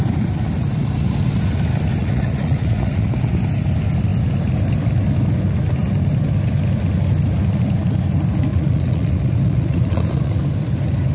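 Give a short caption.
A procession of touring motorcycles and trikes rolling slowly past one after another, their engines making a steady low rumble.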